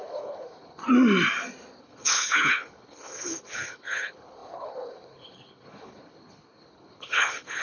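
A man's forceful, breathy exhales during a set of incline dumbbell presses, several short sharp breaths with a strained grunt about one and a half seconds in.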